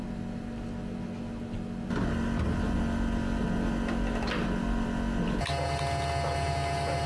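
A steady mechanical hum, with a few sharp clicks and knocks as a plastic water bottle is handled at a water dispenser; the hum gets louder about two seconds in and shifts to a higher steady tone about five and a half seconds in.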